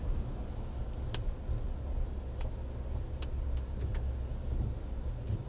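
Car cabin noise while driving slowly over a snowy road: a steady low rumble of engine and tyres, with a handful of sharp, irregularly spaced ticks.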